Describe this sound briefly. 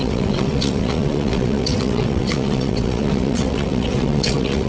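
Close-miked chewing and mouth sounds of a man eating pork adobo and rice with his fingers: scattered wet smacks and small clicks. Under them runs a steady low hum.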